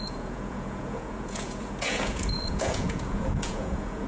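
Two short high beeps from a handheld infrared thermometer taking readings, about two and a half seconds apart. Under them is the steady hum of the running air conditioner, with a few knocks from handling the thermometer near the middle.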